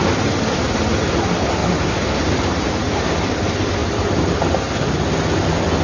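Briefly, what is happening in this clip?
Miniature railway class 31 locomotive running steadily along the line, heard from the cab: a constant drone of drive and wheels on rail under a steady hiss, with no change in pace.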